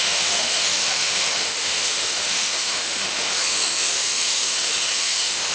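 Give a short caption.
Covered hopper cars of a freight train rolling past close by: a steady, loud rush of steel wheels running on the rails.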